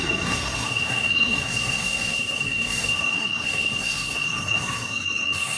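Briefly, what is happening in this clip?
Freight train wheels squealing steadily as their flanges grind around the sharp curve, a high ringing held on two pitches over the rumble of passing double-stack container cars and locomotives.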